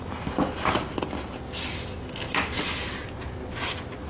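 Paper rustling and a few soft clicks as a page of a picture book is handled and turned, the sharpest click coming about two and a half seconds in.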